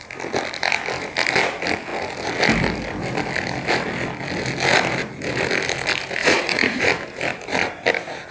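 Plastic courier mailer being torn open by hand: irregular crinkling and ripping of the plastic, with many short sharp crackles.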